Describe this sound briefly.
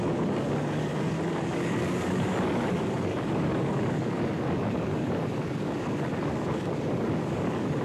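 Wind rushing over the microphone of a moving motorcycle, with its engine running underneath in a steady, dense noise.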